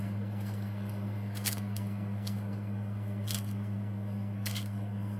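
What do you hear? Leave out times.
Butter paper rustling as it is smoothed into a plastic container.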